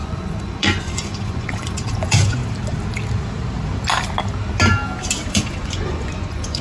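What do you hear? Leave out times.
Metal ladle and lid clinking irregularly against a metal soup pot and bowl, with soup pouring and dripping as it is ladled out.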